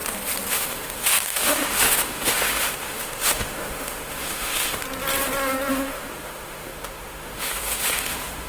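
Asian honeybees (Apis cerana) buzzing around the microphone: single bees hum past about a second in and again around five seconds in, with a few sharp clicks or rustles between.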